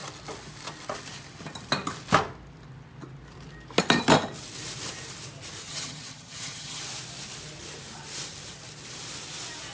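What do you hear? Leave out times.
Desktop laminating machine being unpacked: plastic wrapping rustling and crinkling and polystyrene foam packing scraping, broken by several sharp knocks and clunks as the parts are handled and set down on a wooden table.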